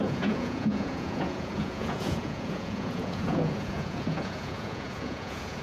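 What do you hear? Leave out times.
Steady rumble of a livestock lorry loaded with pigs.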